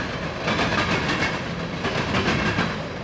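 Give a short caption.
Freight train cars rolling past close by, their wheels clattering over the rail joints in a loud rhythm that swells and dips as each car goes by. A faint high ringing tone from the wheels runs underneath.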